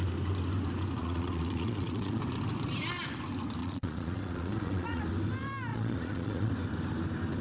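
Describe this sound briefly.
A drag car's engine idling steadily with a low, even rumble, under crowd voices.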